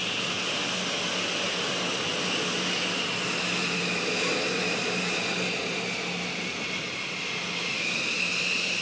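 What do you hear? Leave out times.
F-15E Strike Eagle twin jet engines running at low taxi power: a steady high whine over a low hum and rushing noise.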